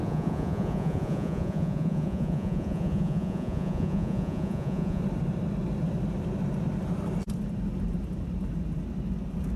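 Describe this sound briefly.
Vehicle driving, heard from inside the cabin: a steady low engine and tyre drone.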